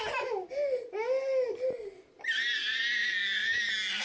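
Toddler girl crying: a string of short wails that rise and fall, then, about two and a half seconds in, one long high-pitched shriek.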